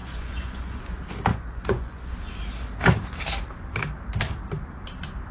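A series of light, irregular clicks and taps, about one every half second in the second half, with the loudest about three seconds in.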